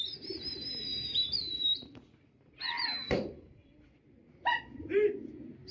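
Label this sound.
whistle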